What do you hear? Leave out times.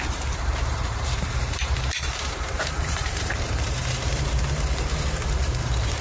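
Chicken wings sizzling steadily on a hot charcoal grill grate, with a few sharp clicks of metal tongs handling the wings.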